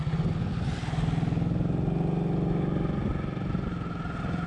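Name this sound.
motorcycle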